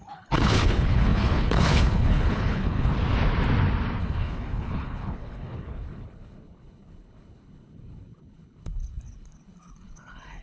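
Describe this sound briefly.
Explosive demolition charges detonating.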